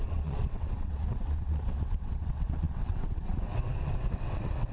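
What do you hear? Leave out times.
Kawasaki Ninja 650's 649 cc parallel-twin engine under way.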